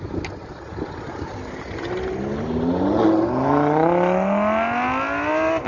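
Supercar engine accelerating hard, its note climbing in pitch through the gears with an upshift about three seconds in and another near the end, loudest in between.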